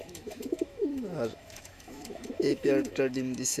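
Domestic racing pigeons cooing in a loft: low, gliding coos, one falling away about a second in and more clustered near the end.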